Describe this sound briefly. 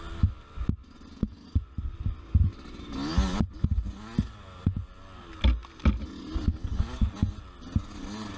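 Dirt bike engine revving up and down, its pitch rising and falling with the throttle on a rough woods trail, with frequent sharp knocks and clatter from the bike and suspension hitting roots and bumps.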